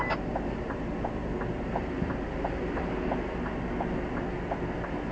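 A 44-ton lorry's diesel engine running low and steady while the truck creeps along, with a light ticking about three times a second over it.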